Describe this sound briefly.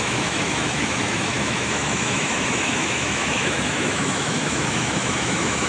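Heavy jets of water gushing steadily from several large pump outlet pipes and crashing into a river channel, with the pump machinery running underneath.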